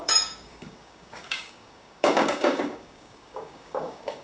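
A metal spoon clinks once with a brief ringing. A little past two seconds in come a louder, longer clatter and then a few light knocks as a plastic food-processor bowl is handled and set down on the worktop.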